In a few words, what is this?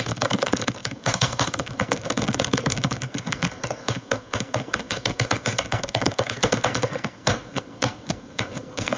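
finger tapping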